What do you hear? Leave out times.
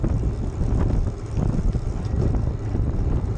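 Wind buffeting an action camera's microphone while riding along a road, a steady loud rumble.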